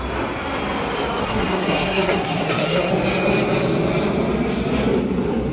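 Airplane passing low overhead: loud engine noise that builds to its peak around the middle, with a faint falling whine.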